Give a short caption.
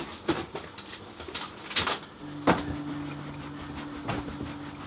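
Things being shifted and handled while someone rummages through a closet: scattered soft knocks, clicks and rustles.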